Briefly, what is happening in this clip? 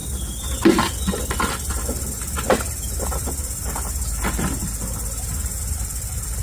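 Water trickling and splashing, broken by sharp knocks and clacks.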